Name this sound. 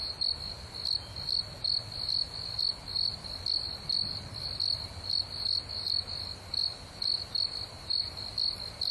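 insect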